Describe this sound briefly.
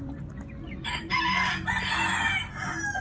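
Rooster crowing over and over.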